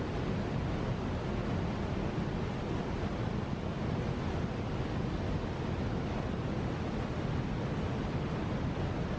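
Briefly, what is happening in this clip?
Steady rushing of High Force waterfall and the River Tees below it.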